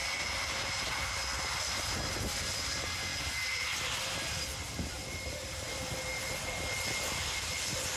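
Airbus A400M's four TP400 turboprop engines and eight-bladed propellers running as the aircraft rolls along the runway after landing: a dense engine noise with a steady high whine, swelling briefly about four seconds in.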